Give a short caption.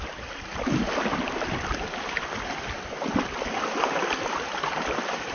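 Horses wading through shallow sea water: a steady, irregular splashing and sloshing of water around their legs.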